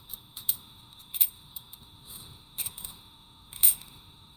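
Fifty-pence coins clinking and sliding against each other in a hand as they are shuffled one at a time: light, scattered metallic clicks, the sharpest a little before the end.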